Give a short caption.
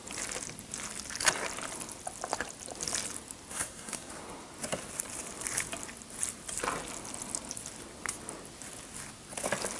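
Chopsticks tossing and mixing jjolmyeon (chewy noodles with sauce, shredded vegetables and a crispy topping) on a plate: a continuous wet squishing and crackling rustle, broken by irregular sharp clicks of the chopsticks against the plate.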